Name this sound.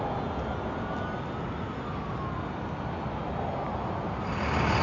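tow vehicle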